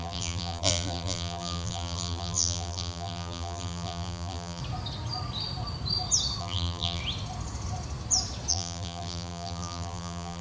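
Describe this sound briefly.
Birds chirping: many short, sharp high calls scattered throughout, over a steady, fast, even pulsing and a low rumble.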